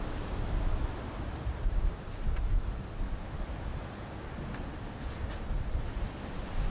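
Chicken skewers sizzling over a charcoal fire, a steady hiss as juices drip onto the coals, with wind rumbling on the microphone.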